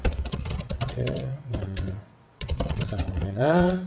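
Typing on a computer keyboard: several quick runs of keystrokes with short pauses between them. Short murmured voice sounds fall between the runs, the loudest a rising one about three and a half seconds in.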